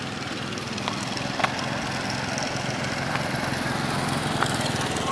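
Steady drone of a motor vehicle engine on the road, growing a little louder toward the end, with a few faint clicks and a short high-pitched blip near the end.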